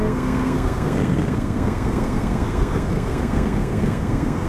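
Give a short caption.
BMW GS boxer-twin motorcycle pulling away and accelerating through the gears.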